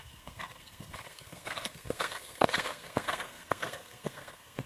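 Hoofbeats of a ridden horse moving quickly over a soft dirt arena, a quick run of dull strikes that grows louder as the horse comes close in the middle, then eases off as it passes.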